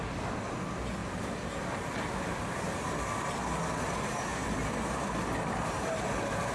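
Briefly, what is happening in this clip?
Midland 4F 0-6-0 steam locomotive moving slowly past at close range, its rumble growing steadily louder.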